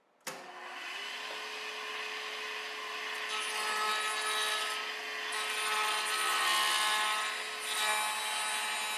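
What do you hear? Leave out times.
Delta 6-inch jointer running with a steady whine.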